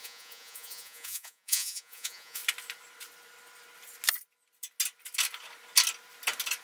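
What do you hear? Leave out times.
Hand tools clinking, knocking and scraping on a bare steel truck frame: an irregular run of metallic clicks and knocks.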